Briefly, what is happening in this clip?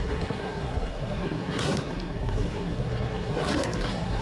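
Wind buffeting the microphone over small waves washing against a rocky shore, with scattered short clicks and knocks throughout.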